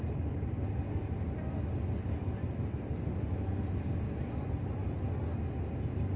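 Diesel-electric locomotive of the SRT GEA class standing and idling, its engine running steadily with a low-pitched sound.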